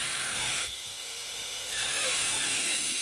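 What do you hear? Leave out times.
Angle grinder with a cut-off wheel cutting through the van's steel floor. The motor's pitch dips and rises over and over as the wheel is pressed into the metal and eased off.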